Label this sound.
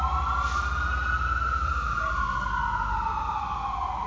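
fire engine siren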